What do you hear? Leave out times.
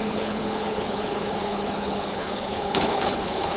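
Cabin noise inside a moving Wright Eclipse single-deck bus: the steady rumble of the engine, drivetrain and tyres.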